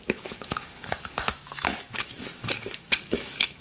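Close-miked chewing of chocolate, with irregular crisp mouth clicks, about two or three a second.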